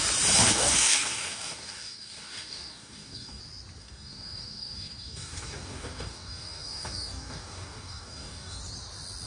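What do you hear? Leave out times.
Insects trilling faintly, thin high-pitched tones that come and go.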